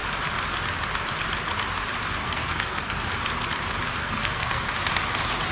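HO-scale model train wheels rolling on sectional track, a steady rushing hiss. Clicks of the wheels over rail joints grow louder and more frequent near the end as a KiHa 40 series railcar model passes close by.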